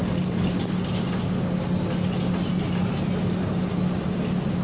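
Tatra T3 tram running along the track, heard from inside the passenger cabin: a steady rolling noise with a low, even hum under it.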